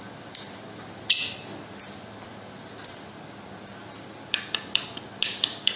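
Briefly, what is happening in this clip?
Caged lovebird calling with shrill, falling chirps.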